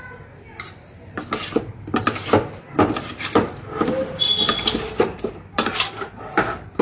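Metal spoon clinking and scraping against a stainless steel plate while paneer cubes are tossed in dry powder: many quick, irregular knocks starting about a second in.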